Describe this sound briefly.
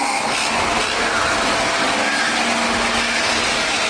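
Belt-driven lathe spinning a stainless steel pot while a hand-held cutting tool is pressed against the metal, a steady scraping noise with faint tones coming and going.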